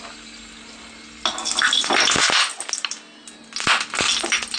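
Dried red chillies in hot oil in a small steel pan, spluttering and popping in loud bursts about one and a half seconds in and again near the end: water in the hot oil is spattering. A few sharp clicks come among the later bursts.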